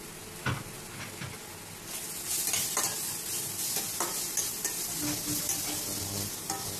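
Chopped vegetables, chicken and ground spices frying and sizzling in a stainless steel pan, stirred with a steel spatula that clicks and scrapes against the metal. The hiss of the sizzle grows louder about one and a half seconds in.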